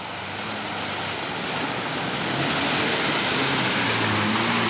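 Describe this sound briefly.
A 4WD's engine revving as it drives through wet mud, with a loud rush of tyre and splash noise that swells as it passes.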